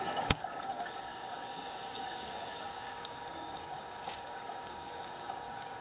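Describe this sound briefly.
Scuba regulator breathing heard underwater.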